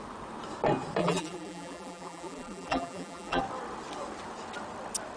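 A handful of sharp knocks and clicks from handling a portable gramophone's felt-covered turntable platter against its case and spindle: one about a second in, a quick pair just after, two more around three seconds in, and a faint tick near the end.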